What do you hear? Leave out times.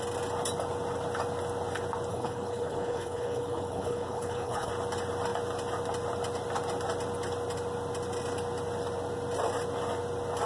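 Spoon stirring butter sauce in a stainless steel pot, with scattered light clicks and scrapes against the pot over a steady hum.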